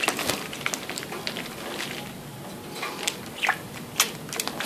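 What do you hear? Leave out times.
Budgerigar bathing in a shallow plastic tub of water, splashing in several bursts of small flicks and patters.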